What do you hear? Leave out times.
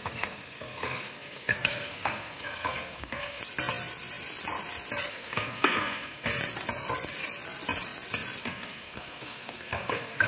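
Onion and ginger sizzling in hot oil in a steel pot, with a spoon scraping and clicking against the pot as it is stirred. The sizzle is a steady hiss, broken by frequent short knocks and scrapes.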